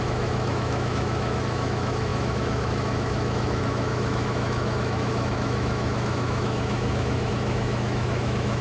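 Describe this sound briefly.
Loren Cook restroom exhaust fan switched on.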